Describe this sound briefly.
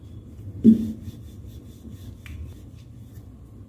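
Wooden rolling pin rolling out thin momo dough wrappers on a silicone mat.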